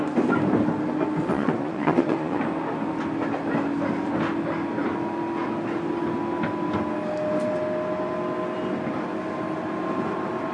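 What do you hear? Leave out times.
Inside a JR East 205 series electric motor car, MT61 traction motors and gears whine over the running noise of the wheels, several tones slowly rising in pitch as the train gathers speed.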